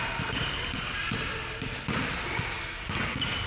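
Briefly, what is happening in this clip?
Basketball bouncing on a wooden court in irregular thumps.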